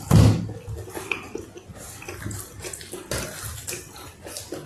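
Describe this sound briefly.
Close-up chewing and biting of a shawarma wrap.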